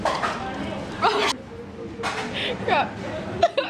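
A young woman's short wordless cries and nervous laughs, several brief bursts whose pitch swoops up and down, as a live octopus clings to her hand; a short sharp tap near the end.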